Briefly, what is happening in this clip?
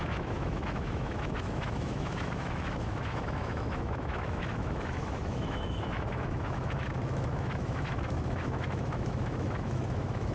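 Wind buffeting the camera microphone on a moving Royal Enfield Classic 350 motorcycle, loud and continuous. Under it runs the steady low note of the bike's single-cylinder engine at an even cruising speed.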